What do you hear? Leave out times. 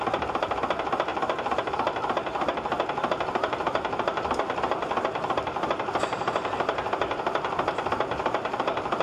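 Small steam barring engine running, its gear pinion driving the toothed rim of a triple expansion steam engine's flywheel to turn the big engine over. It makes a loud, steady, fast mechanical clatter.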